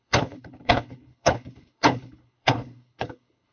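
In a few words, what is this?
machete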